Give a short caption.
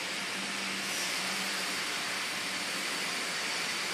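Steady hiss and hum of machinery on a steel fabrication shop floor, with the steel-plate cutting table running, at a constant level with a few faint steady whines mixed in.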